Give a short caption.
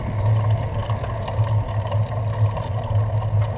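Wind buffeting the microphone of an action camera on a moving bicycle: a steady, fluttering low rumble.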